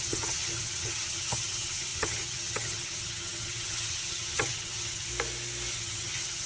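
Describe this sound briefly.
Wooden spatula stirring chopped broccoli thoran in a nonstick frying pan, with irregular clicks and scrapes of the spatula against the pan over the steady sizzle of the frying mix.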